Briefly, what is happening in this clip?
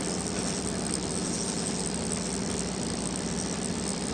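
Steady drone of a fishing boat's engine running at an even, idling pitch, a low hum with hiss above it.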